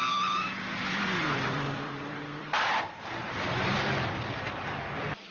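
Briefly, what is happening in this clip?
Film car-chase sound: engines revving and tyres squealing.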